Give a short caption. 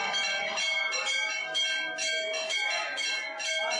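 Several large brass temple bells rung by hand together, their clappers striking over and over in rapid, overlapping strokes that merge into a continuous clanging ring.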